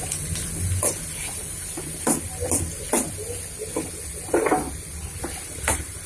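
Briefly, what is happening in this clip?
Steel spoon stirring chopped ridge gourd and onion in a kadai: irregular light clinks and knocks of the spoon against the pan.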